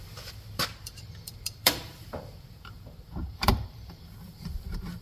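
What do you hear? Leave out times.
Hand screwdriver driving the mounting screws of a 240 V dryer receptacle into its wall box: scattered small metallic clicks and scrapes at an irregular pace. A low steady hum runs underneath.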